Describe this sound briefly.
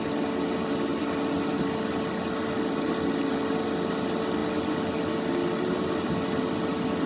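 A steady machine hum with one constant mid-pitched tone.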